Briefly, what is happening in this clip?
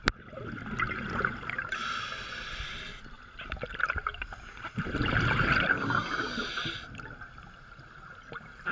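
Scuba diver breathing through a regulator underwater: a hiss on each inhale alternates with a low rush of exhaled bubbles.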